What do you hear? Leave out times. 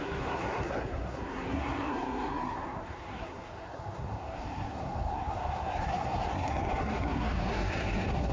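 Road traffic noise.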